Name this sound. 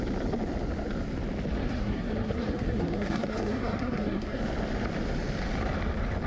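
vehicle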